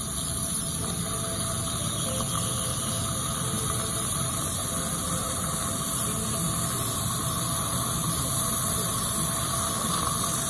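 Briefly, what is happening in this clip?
Dental saliva ejector sucking steadily, a continuous hiss with a faint squealing tone.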